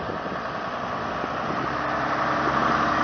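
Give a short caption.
Vintage London Transport buses' AEC diesel engines running past on the road.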